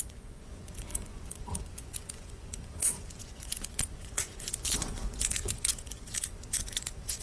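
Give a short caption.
Stainless-steel Bulova chronograph watch and its link bracelet being tapped and handled up close: scattered light clicks and ticks of metal.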